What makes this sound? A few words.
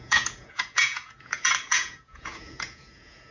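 shotgun action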